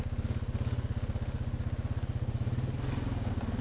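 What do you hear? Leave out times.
Honda ATV's single-cylinder four-stroke engine running steadily while riding along a dirt trail, its level rising and falling a little with the throttle.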